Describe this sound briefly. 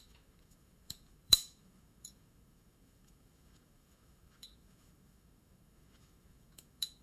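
Metallic clicks of a spring hitch-pin clip being worked through the cross-drilled hole in a threaded grade 8 bolt pin and knocking against the bolt.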